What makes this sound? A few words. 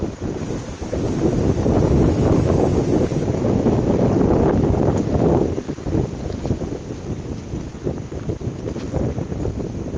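wind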